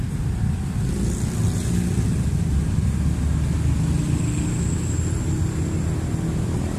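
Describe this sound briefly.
Steady low rumble of road traffic.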